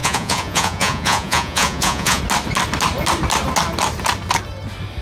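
Horse hooves clip-clopping on brick paving as a horse-drawn carriage passes, a regular beat of about four strikes a second that stops about four and a half seconds in.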